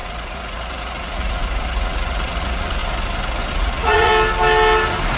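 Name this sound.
truck engine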